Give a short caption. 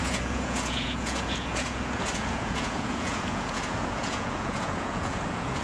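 Orion VII hybrid diesel-electric transit bus pulling away from the stop and driving off, its drive running with a steady low hum.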